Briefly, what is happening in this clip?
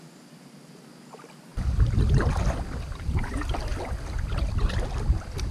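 Kayak paddle strokes dipping and splashing in calm river water.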